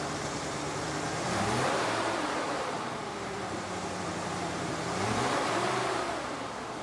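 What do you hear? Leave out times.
The 460 cubic inch (7.5-litre) V8 of a 1976 Lincoln Continental Town Car idling steadily.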